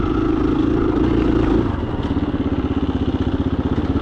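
KTM 350 EXC-F dirt bike's single-cylinder four-stroke engine running steadily, then dropping about two seconds in to a lower, evenly pulsing note as the revs fall off.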